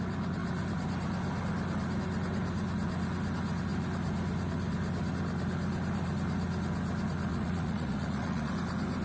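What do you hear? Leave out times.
Robinson R44 helicopter's Lycoming 540 six-cylinder piston engine and rotor running steadily while the aircraft sits on the ground, a constant low hum with no change in pitch.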